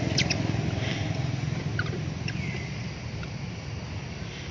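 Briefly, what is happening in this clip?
Outdoor ambience with a steady low hum, broken by a few sharp clicks and short, high, falling chirps.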